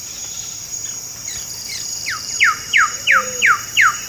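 Wilson's bird of paradise calling: a run of about seven quick, down-slurred whistled notes, roughly three a second, starting about halfway through, over a steady high drone of insects.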